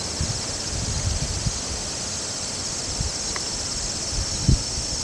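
Steady, high-pitched chirring of an insect chorus, with a fine pulsing texture throughout. Under it come irregular soft low thumps, the loudest a double thump about three-quarters of the way through.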